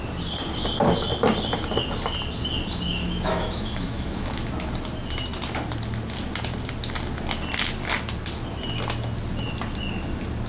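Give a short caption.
Packaging crinkling and rustling as it is handled.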